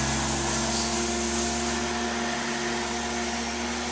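Propane forklift engine running steadily as the truck drives past, its hum easing slightly as it moves off.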